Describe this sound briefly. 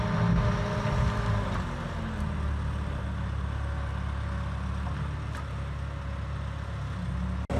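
Bobcat compact track loader's diesel engine running as the machine drives off, growing fainter as it moves away.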